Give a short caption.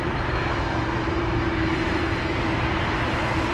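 Boeing 787-9 jet airliner's engines running with a steady, even noise and a held hum under it.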